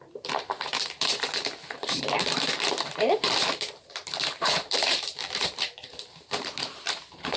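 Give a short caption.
Snack-mix packaging being opened and handled, crinkling in many short crackles.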